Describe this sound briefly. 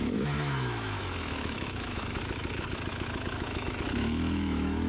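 Enduro dirt bike's engine revving up and down as it is ridden along a trail, its pitch rising and falling with each opening and closing of the throttle.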